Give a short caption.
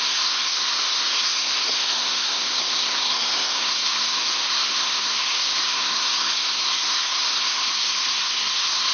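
Steam hissing steadily from a standing South African NG/G16 Garratt steam locomotive.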